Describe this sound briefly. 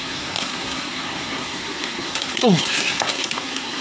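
Eggs frying in oil in a black steel pan.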